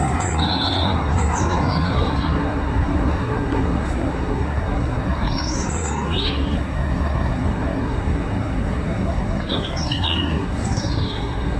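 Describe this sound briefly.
European robin singing.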